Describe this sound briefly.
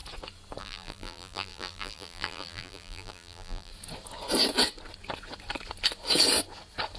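Close-miked eating sounds: steady wet chewing and mouth clicks while a saucy, spicy noodle-like dish is eaten with chopsticks. Seven louder, short slurps stand out.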